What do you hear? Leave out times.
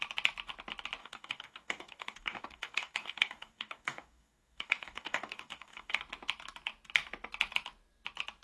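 Typing on a mechanical keyboard with lubed Kailh Pro Purple tactile switches, an aluminium plate and OSA keycaps. Quick keystrokes come in runs.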